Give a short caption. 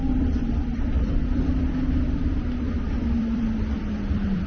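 Open-air Sabino Canyon Crawler tour tram running.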